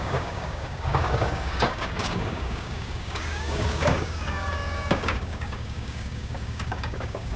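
Ford F-250 plow truck's 6.2 L gas V8 idling with a steady low hum, with crunches and scrapes from footsteps and a shovel in heavy wet snow. A short whine rises and then holds about three and a half seconds in.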